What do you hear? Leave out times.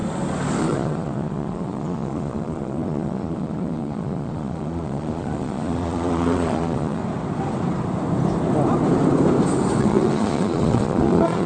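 Road traffic: motor vehicles, among them a motorcycle and minibuses, driving past on a nearby road. The engine noise swells and fades as each one goes by.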